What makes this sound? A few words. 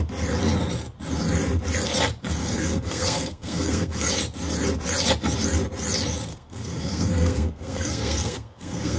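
sharpening stone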